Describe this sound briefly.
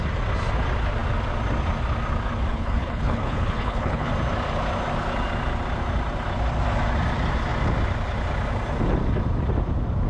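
Tractor-trailer truck's engine running steadily, a loud, even rumble with no breaks.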